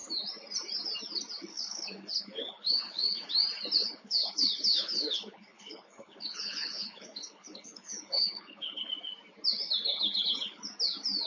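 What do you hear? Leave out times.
Male Island Canary (wild Atlantic canary, Serinus canaria) singing: long runs of fast, high twittering notes and trills, broken by short pauses.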